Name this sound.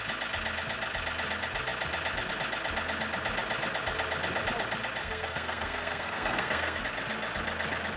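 tractor engine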